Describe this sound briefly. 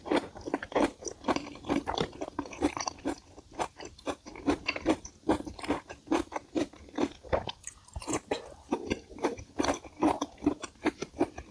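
Close-up chewing of crunchy food, a dense, irregular run of crisp crunches and wet chewing.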